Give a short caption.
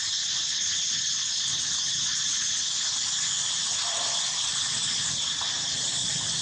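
Steady, high-pitched chorus of insects, unbroken throughout, with a few faint low rustles beneath it.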